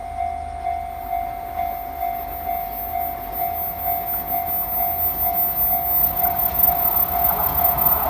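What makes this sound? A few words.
train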